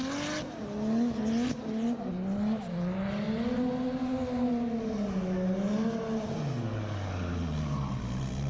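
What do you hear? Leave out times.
Turbocharged drift car's engine revving up and down over and over through a drift pass, with its rear tyres squealing and spinning.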